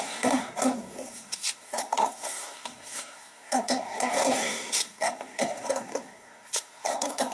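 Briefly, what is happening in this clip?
Metal clinks and knocks of an adjustable wrench on a boiler pressure gauge and its fitting as the gauge is threaded in and tightened.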